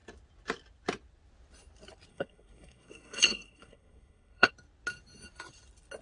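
Steel and lumps of charcoal clinking in a brick-lined forge as a steel blade blank is set into the fire: a string of sharp clinks, a couple of them, near the middle and past four seconds in, ringing briefly.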